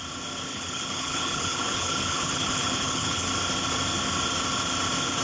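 Steady hissing noise with a few faint steady tones underneath, swelling gradually louder from silence over the first few seconds and then holding.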